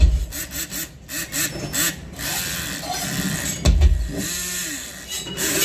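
Sawing and other tool noises in a rasping, repeated rhythm, with a heavy thump at the start and another about three and a half seconds in.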